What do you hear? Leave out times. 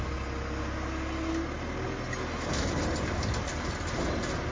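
JCB telehandler's diesel engine running under load as the bucket lifts and tips manure into a spreader trailer, with the rushing noise of the load pouring.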